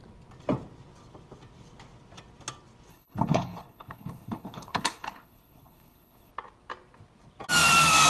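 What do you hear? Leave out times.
Irregular clanks, knocks and scraping of metal parts as the battery box is worked back into place in the engine bay of a 2006 Arctic Cat T660 Turbo Trail snowmobile.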